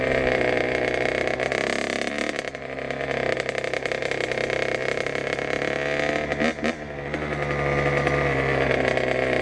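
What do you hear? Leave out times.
Kawasaki KX100's two-stroke single-cylinder engine running while the bike is ridden. The revs rise and fall with the throttle, dropping off several times and climbing again.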